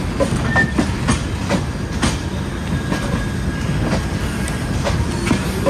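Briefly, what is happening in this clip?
Passenger coaches of a rake being shunted, rolling past close by. There is a steady wheel rumble with many irregular clacks over the rail joints, and now and then a faint brief squeal from the wheels.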